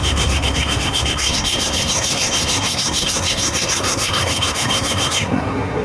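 Steel knife blade scraped back and forth on a coarse handheld sharpening stone in quick, even strokes, about five a second, grinding a new tip onto a rounded-over blade. The strokes stop for a moment near the end.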